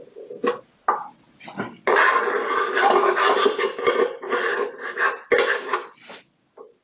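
A metal hand tool scraping and rubbing around the stainless steel flange of a garbage disposal sink drain, clearing off excess plumber's putty. A few light clicks and taps come first, then about three and a half seconds of steady scraping.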